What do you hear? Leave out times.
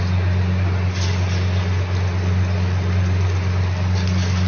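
Gram-flour pakoras deep-frying in hot ghee.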